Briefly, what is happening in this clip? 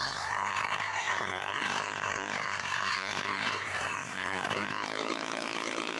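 John Deere 5210 diesel tractor engine labouring under heavy load as it drags a disc harrow through ploughed soil.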